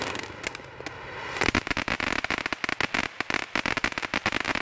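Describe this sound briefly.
Magnus Mystic Mind 200-gram firework fountain burning.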